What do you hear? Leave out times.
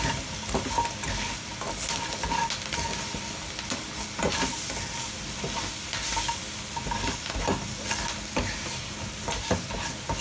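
Garlic, jalapeño and pieces of fried pork chop sizzling in oil in a nonstick wok as they are stir-fried, with frequent clicks and scrapes of a silicone spatula against the pan over a steady hiss.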